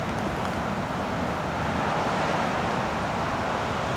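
Steady low outdoor background rumble with no distinct events, the kind of noise left by distant traffic or idling engines.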